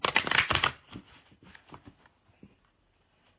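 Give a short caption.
A deck of oracle cards shuffled by hand.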